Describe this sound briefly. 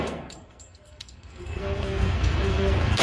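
H&K UMP submachine gun firing at an indoor range.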